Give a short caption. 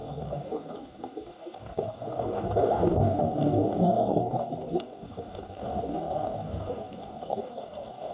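Underwater sound heard by a submerged camera.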